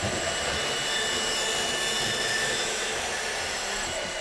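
DeWalt DCS374B 20V MAX cordless deep-cut band saw running at full speed and cutting through 4-inch PVC pipe: a steady motor whine with the rasp of the blade in the plastic. Near the end the blade is through and the motor winds down as the trigger is let go.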